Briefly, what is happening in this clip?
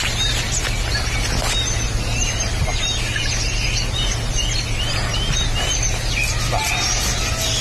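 Small birds chirping again and again and domestic fowl clucking, over a steady low rumble.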